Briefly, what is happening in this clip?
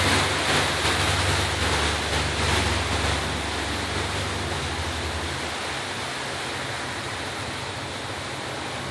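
Boat engine running steadily with rushing water from the wake.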